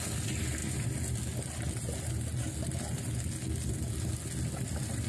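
Chicken fillet sizzling in hot oil in a frying pan set over an open wood fire, a steady hiss with scattered small pops, over a steady low rumble.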